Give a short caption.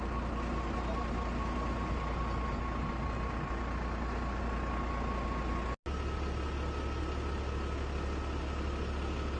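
A steady engine drone with a constant high whine.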